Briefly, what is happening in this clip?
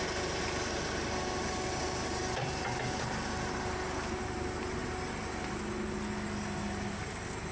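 Steady mechanical hum of a running engine or machine, with a few light clicks along the way.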